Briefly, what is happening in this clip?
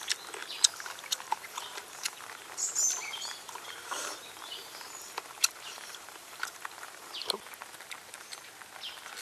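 Close-up eating sounds: wet lip smacks and chewing of grilled chicken, with meat being torn apart by hand, as a run of sharp irregular clicks. A few bird chirps sound faintly behind them.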